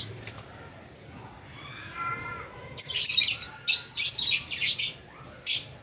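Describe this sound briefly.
Red-vented bulbul calling: a couple of sharp high calls.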